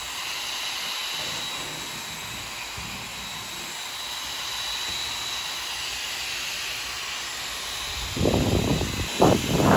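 Small 24 V blower fan on a homemade soldering-iron hot air gun running steadily, a soft hiss of moving air with a faint high whine. Near the end, loud gusty rushing as the nozzle's airflow is pointed at the microphone.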